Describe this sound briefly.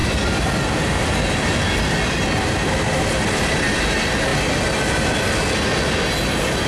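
Freight cars rolling steadily past at close range: a loud, constant rumble of steel wheels on rail, with a faint high-pitched wheel squeal riding over it.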